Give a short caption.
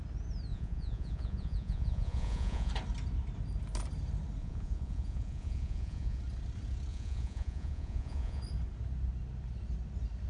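Steady low engine and road rumble inside a moving car's cabin. Oncoming vehicles pass in broad swells.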